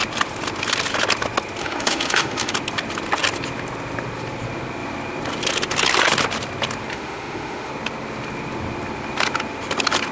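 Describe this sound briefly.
Plastic component bags crinkling in short bursts as they are handled and opened.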